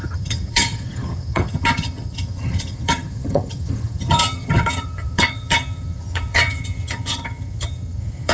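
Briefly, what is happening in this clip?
Steel jack stand being handled and shifted on asphalt.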